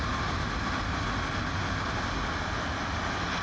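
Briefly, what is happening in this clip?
Motorcycle engine pulling out of a hairpin bend.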